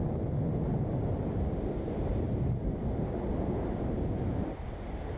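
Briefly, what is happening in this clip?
Wind buffeting the microphone of a pole-mounted action camera in flight under a tandem paraglider, a steady low rumble of rushing air.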